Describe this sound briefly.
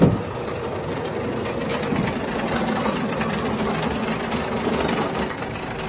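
Mobile soil screener running: its vibration motor shakes the wire-mesh screen deck with a steady mechanical rattle, and soil clods knock on the mesh now and then as they are sieved.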